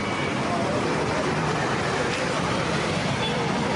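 Steady road traffic noise, with people talking faintly in the background.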